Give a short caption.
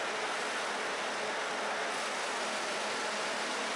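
Steam locomotive hissing steadily and loudly as it vents steam.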